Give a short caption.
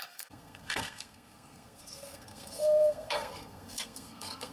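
Sharp metal clanks and knocks from a rusty wrought-iron clock frame being handled.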